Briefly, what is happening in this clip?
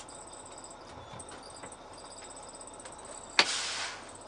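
Semi-truck tractor's diesel engine idling steadily.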